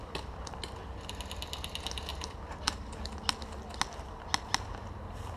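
A brief mechanical ratcheting rattle about a second in, followed by five sharp clicks over the next two seconds, over a low steady rustle.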